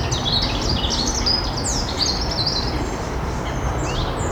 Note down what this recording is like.
This lovely bit of land by the river will be turned into the East Reading Mass Rapid Transit (MRT) scheme. Sony M10 Rode VideoMicProX